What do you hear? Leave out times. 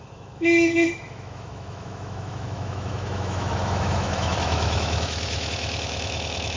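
Air-cooled flat-four engine of a 1973 Volkswagen camper bus approaching and growing louder.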